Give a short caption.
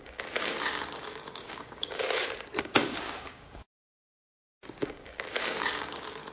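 Dry cat kibble crackling and rattling, with scattered sharp clicks.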